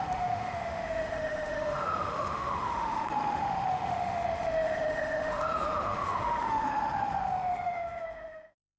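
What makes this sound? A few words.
siren-like tone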